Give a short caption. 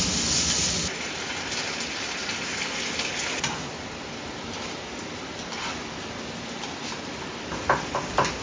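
Food sizzling in a hot frying pan.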